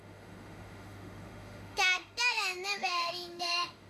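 A young girl singing in long held notes, starting about halfway in after a pause in which only a steady low hum is heard.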